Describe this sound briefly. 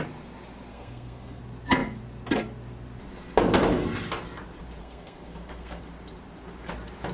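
Commercial stand mixer with a dough hook kneading pizza dough in a stainless steel bowl.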